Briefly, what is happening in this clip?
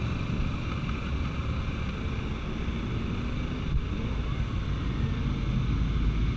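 Motorcycles riding in a group, heard from a microphone on one of the bikes: steady wind and engine noise.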